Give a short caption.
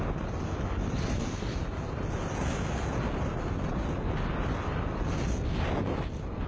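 Motorcycle engine running at riding speed, with heavy wind noise buffeting the microphone.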